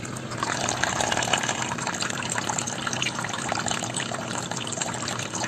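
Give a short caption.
Water running from a tap into a small sieve cup of soil in a sink, splashing and draining as a 100 g soil sample is washed through the sieve.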